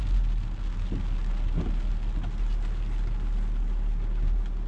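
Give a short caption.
Car driving on wet city streets in the rain: a steady low road-and-tyre rumble with the hiss of rain and wet road, and scattered short knocks.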